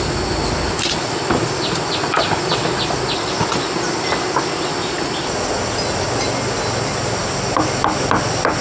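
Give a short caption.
A hammer tapping wooden floor blocks down into a sand bed: a few single taps.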